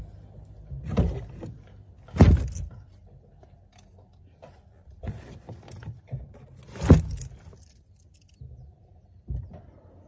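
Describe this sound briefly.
Folding camp chairs with metal legs being loaded into a car trunk: a handful of knocks and metal clatters.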